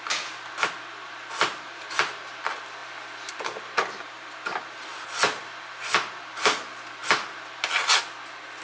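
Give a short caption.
Ceramic-coated chef's knife cutting raw potato, onion and carrot on a cutting board.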